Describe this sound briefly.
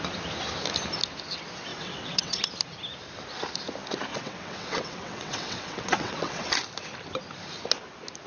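A Neapolitan mastiff chewing at something in the grass.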